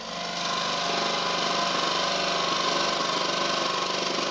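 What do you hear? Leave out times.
Proxxon DSH scroll saw running, its reciprocating blade cutting 2 mm aluminium sheet with a steady high-pitched rasp over the motor hum.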